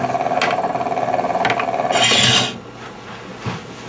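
Steel gramophone needle in an electric pick-up riding on a spinning vinyl stroboscope disc, a steady rasping surface hiss. A short louder scrape comes about two seconds in as the pick-up is lifted off the disc, and the sound stops.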